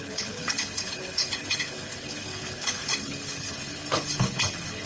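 Boiled pasta being tipped from a metal skimmer into a steel pot of sizzling sautéed vegetables, with repeated scraping and tapping of the utensil on the pot and a couple of louder knocks about four and a half seconds in.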